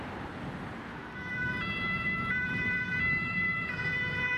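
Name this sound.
siren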